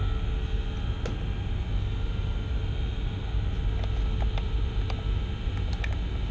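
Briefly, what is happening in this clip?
Steady low rumble of surrounding machinery, with scattered light clicks and small metal rattles as a valve actuator and its fittings are handled.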